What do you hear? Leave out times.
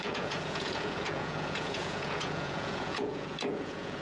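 Semi-trailer landing gear being hand-cranked, giving scattered sharp metallic clicks and clanks, over the steady drone of an idling truck engine.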